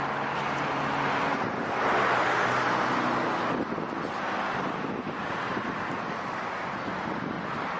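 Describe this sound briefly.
Road traffic: cars passing on a street, the tyre and engine noise swelling and fading several times.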